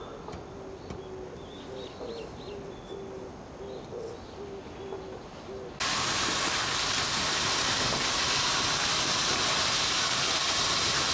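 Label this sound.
gravel raking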